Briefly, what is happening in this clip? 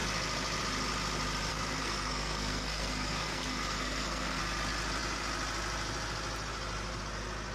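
The diesel engine of a John Deere 550J LT crawler dozer idling steadily.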